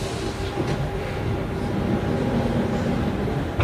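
Exhibition-hall background noise: a steady murmur with a faint hum, and a single thump near the end.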